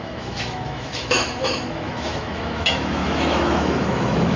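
Tableware clinking a few times: one ringing clink about a second in and a sharper one near three seconds, over steady background noise that grows louder near the end.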